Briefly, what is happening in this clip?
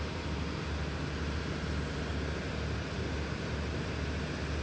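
Diesel engine of a stationary passenger train running at idle: a steady low drone with a slight regular pulse.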